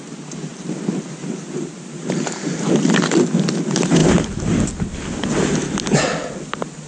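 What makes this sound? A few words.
wind noise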